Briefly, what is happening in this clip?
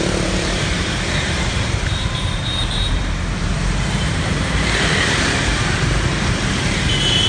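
Steady low rumble of road and engine noise inside a moving car in city traffic. Several brief swells of hiss come from cars and motorbikes passing close alongside.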